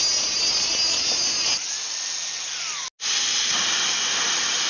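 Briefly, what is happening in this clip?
A 4.5-inch angle grinder with a thin slitting disc cutting steel: a loud, steady, high hissing scream.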